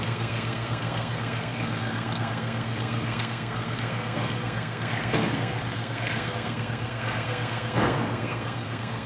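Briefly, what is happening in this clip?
Submerged arc welding tractor at work on a long seam.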